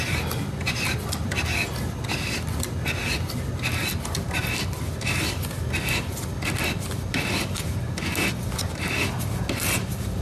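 Threaded metal fitting being screwed by hand into a drilled hole in a wooden wall stud: faint, repeated short scrapes as the threads bite into the wood.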